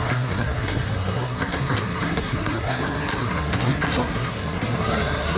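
Miniature zoo train running along its track, heard from aboard: a steady low rumble with irregular clicks and knocks from the wheels and cars.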